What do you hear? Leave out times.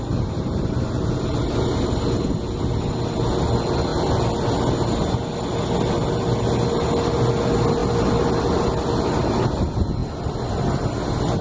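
Large rooftop HVAC equipment running: a steady, even drone of fan noise with a low hum underneath.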